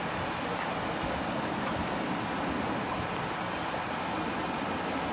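Steady rain falling, an even hiss with a few sharp ticks.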